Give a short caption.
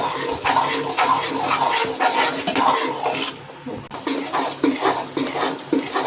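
Metal spatula stirring and scraping thick roasted gram flour in ghee around a large metal kadhai, a steady run of scrapes and clinks against the pan.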